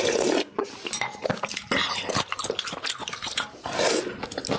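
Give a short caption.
Close-miked slurping and chewing of noodles in spicy broth: repeated wet slurps and mouth sounds with many small sharp clicks.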